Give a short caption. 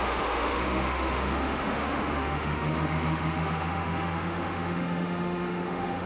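A large diesel coach bus engine running loudly as the bus passes close by and pulls away.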